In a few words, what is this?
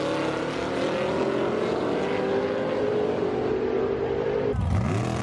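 race car engine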